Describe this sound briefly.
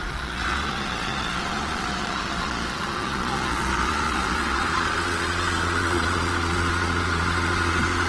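Diesel engines running.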